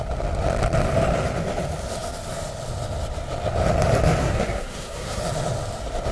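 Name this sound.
notebook scratching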